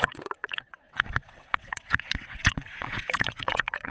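Sea water sloshing and gurgling around a waterproof action camera as it rides at the surface and dips under, with many irregular slaps and pops of water and bubbles against the housing.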